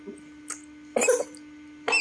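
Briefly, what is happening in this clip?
A nursing infant makes short, scattered feeding noises.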